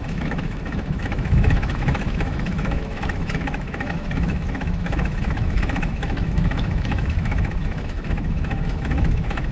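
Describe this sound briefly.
Wind from a snowstorm rushing and buffeting over the microphone while riding through the snow, a steady noise with a heavy low rumble that swells and eases.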